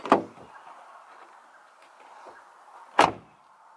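Car door of a Ford Fiesta ST: the handle and latch click twice as it is opened, then about three seconds in it shuts with a single thud.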